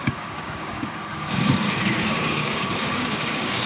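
A short click about a quarter second in, then from about a second and a half in a steady whirring hum from an N scale model train under power from its throttle, as the locomotive is tried in reverse, a direction it will not run in.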